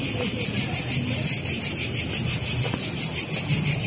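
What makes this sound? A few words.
cicada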